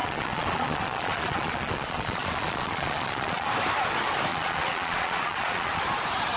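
Steady wash of sea surf breaking on a sandy beach, with wind on the microphone and faint voices in the background.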